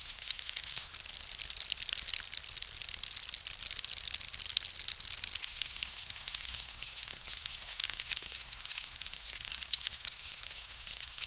Avenue Casgrain, Montréal, Canada - WEATHER HAIL Fall on Dry Leaves, Subtle, 0.1m
Montréal, CANADA
Avenue Casgrain
REC: DPA 4060 x2 - AB